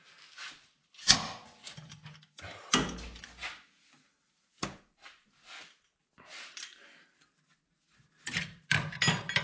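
Hand wrenches knocking and clanking against the steel hitch rails and bolts under a pickup while the bolts are torqued: a few separate knocks, then a quicker run of them near the end.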